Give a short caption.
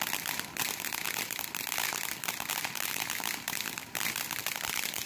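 Ground fountain firework spraying sparks.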